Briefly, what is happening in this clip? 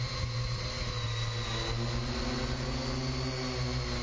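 Parrot AR.Drone 2.0 quadcopter's electric motors and propellers running steadily in flight, heard from the camera on the drone itself: a high whine over a low hum.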